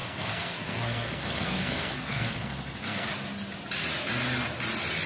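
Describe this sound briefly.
Construction-site noise.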